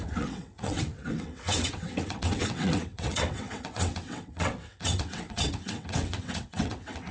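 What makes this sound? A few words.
hand plane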